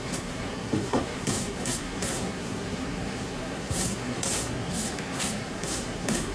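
Pencil and hand rubbing on drawing paper: quick runs of short scratchy strokes, with two soft knocks about a second in.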